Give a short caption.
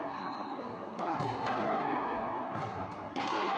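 A ball thudding on a hard sports hall floor several times at irregular intervals, the impacts echoing in the large room.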